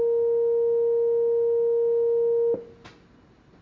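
A steady sine-wave test tone of about 460 Hz played through a speaker driving a Rubens' tube, cut off suddenly about two and three-quarter seconds in. The tone is what sets up the standing wave in the tube's flames.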